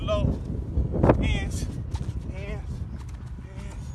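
Wind rumbling on a phone microphone, with a young child's short high-pitched squeals and shouts, the loudest about one and a half seconds in.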